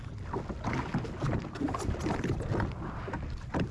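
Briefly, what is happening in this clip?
Small waves slapping and knocking against the hull of a Sea-Doo Fish Pro jet ski, with wind rumbling on the microphone.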